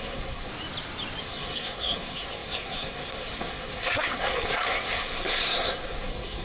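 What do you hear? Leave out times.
Outdoor lakeside ambience: wind buffeting the microphone with a low rumble, faint bird chirps, and a few sharp clicks and knocks.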